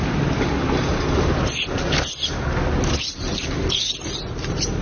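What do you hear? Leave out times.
Baby long-tailed macaque giving short, high-pitched squealing cries, repeated several times while an adult pulls it by the tail, over a steady low rumble.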